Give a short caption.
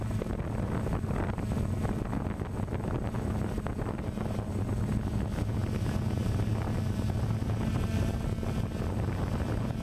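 Motor of a camera-carrying RC aircraft running steadily in flight, an even hum under wind noise on the microphone.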